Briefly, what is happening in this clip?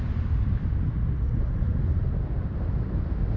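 Dust-storm wind buffeting the microphone, a gusty low rumble.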